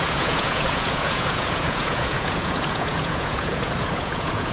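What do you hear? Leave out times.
River water running over and around big rocks, a steady rush of flowing water.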